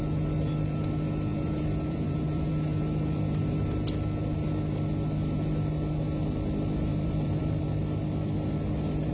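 Steady cabin noise inside an airliner on descent: a continuous engine drone and airflow rush, with a low hum and a thin steady whine running through it.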